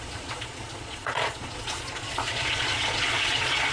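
Bitter gourd pieces frying in oil in a pan, with ginger-garlic paste just added: a single sharp knock about a second in, then the sizzling builds as the paste is stirred into the oil with a wooden spatula.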